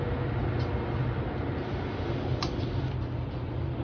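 Amazon Basics laptop cooling pad's fans running with a steady low whir, broken by two sharp clicks, one about two and a half seconds in and one at the very end.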